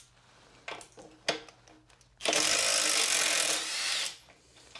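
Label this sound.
power drill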